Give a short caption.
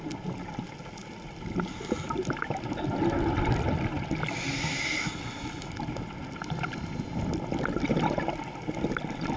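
Scuba regulator breathing heard underwater.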